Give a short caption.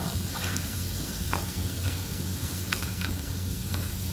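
Metal tongs clicking and tapping against a nonstick frying pan and a plate as fried seitan slices are lifted out: about eight light, irregular clicks.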